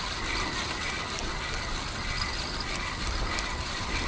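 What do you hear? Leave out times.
Small waves lapping and trickling against a reedy bank, a steady soft wash of water with a low wind rumble beneath it.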